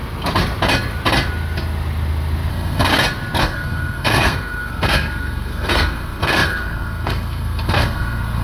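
A Mazda Miata's four-cylinder engine idling steadily, with a string of sharp knocks every half second to a second over it.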